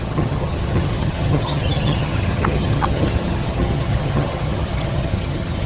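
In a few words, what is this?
ambience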